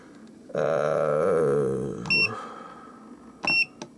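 MUSTOOL MT8208 graphical multimeter giving two short, high key beeps about a second and a half apart as its buttons are pressed to switch from resistance to diode/continuity mode. Before the beeps, a louder wavering tone starts about a second in and fades away over about two seconds.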